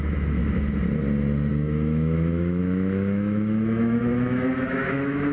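Triumph 765 cc three-cylinder motorcycle engine accelerating hard. Its pitch rises steadily for about four seconds from just over half a second in, then steps down near the end as the rider shifts up.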